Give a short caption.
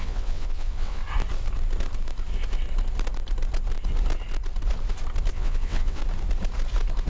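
Steady low rumble of a car driving over a rough, stony road, with wind buffeting the microphone and many small knocks and rattles from the stones under the tyres.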